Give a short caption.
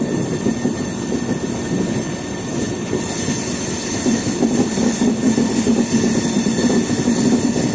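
Shatabdi Express passenger train running on the track: steady, dense running noise of wheels on rails heard from on board.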